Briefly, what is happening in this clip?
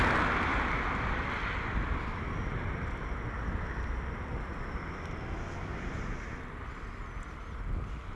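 Steady wind rumble on the microphone with road noise from moving along a street, and passing cars each rising and falling in a whoosh.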